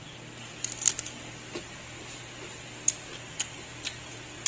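Close-up chewing of crisp, unripe green mango: a handful of sharp, irregular crunches and mouth clicks over a steady low hum.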